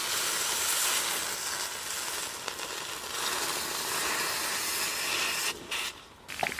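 Hot plaster investment mold in a steel can, kept at about 1100 °F for the pour, being quenched in a bucket of water: a steady hiss of water flashing to steam. It drops off briefly about five and a half seconds in and comes back as a lighter, bubbling sizzle.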